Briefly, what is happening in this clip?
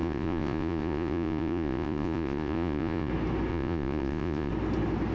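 Vehicle engines running steadily.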